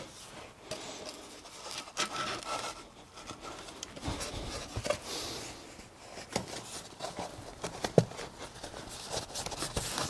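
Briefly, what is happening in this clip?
Handling of PVC drain pipe and fittings with primer and cement cans: faint scattered rubs, scrapes and light knocks.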